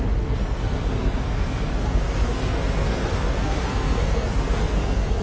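Steady low rushing noise, heaviest in the low end, with no breaks or sharp hits: wind buffeting the microphone.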